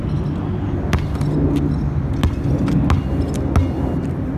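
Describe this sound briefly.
A basketball bouncing on a concrete court.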